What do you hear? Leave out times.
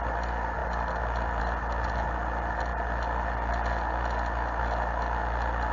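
Jet boat's engine running under way at a steady cruise, with water and hull noise, heard aboard the boat.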